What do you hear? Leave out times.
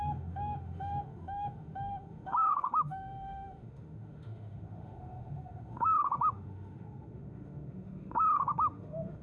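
Zebra doves cooing.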